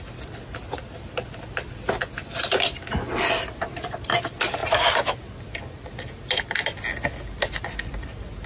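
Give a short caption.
Scattered small clicks and taps of plastic parts as a weather station's wind vane is fitted and its screw tightened with a small screwdriver, with a few brief scuffing rustles of the housing being handled.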